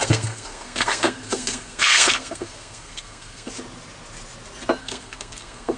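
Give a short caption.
Handheld rotary tool with a thin cut-off disc running with a high whine and a hiss of cutting.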